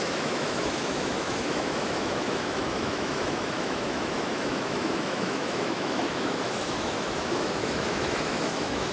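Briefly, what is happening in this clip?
A shallow river rushing steadily over a small rocky rapid, white water splashing between boulders.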